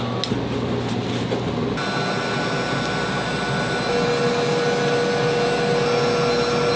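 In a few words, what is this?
kitchen machinery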